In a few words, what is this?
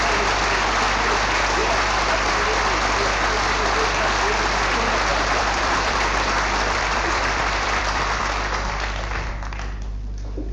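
audience applause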